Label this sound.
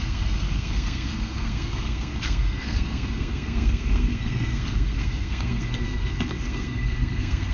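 train horn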